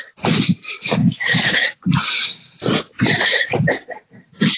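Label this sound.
breathing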